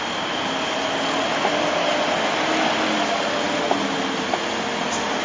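Road traffic passing: the engines of a light truck, cars and motorcycles running over a steady hiss, with a few faint clicks.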